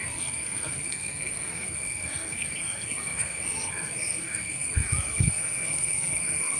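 Steady chorus of insects, several continuous high-pitched buzzing tones, with faint scattered bird chirps. A couple of low thumps come about four and a half seconds in.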